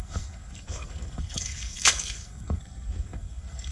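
Water splashing and sloshing, with several short sharp splashes over a steady low rumble.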